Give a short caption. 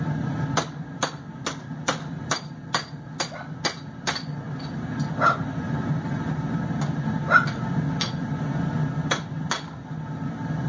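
Hand-hammer blows on hot steel on an anvil, irregularly spaced single strikes and short runs, some ringing briefly, while forging a tong blank. Under them the forge runs with a steady low rumble.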